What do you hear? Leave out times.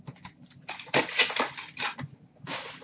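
Cardboard hobby box of Upper Deck Ice hockey cards being torn open and its foil-wrapped packs pulled out and handled: irregular tearing, crinkling and rustling.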